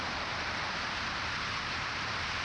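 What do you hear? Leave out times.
Cessna 140A's engine and propeller droning steadily beneath a heavy, even rush of wind over a microphone mounted on the left wing. Level and tone hold the same throughout, with no change in power.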